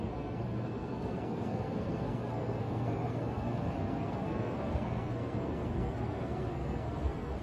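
Trenitalia Blues hybrid multiple unit (Hitachi) pulling out of a station, a steady low rumble as its cars roll past.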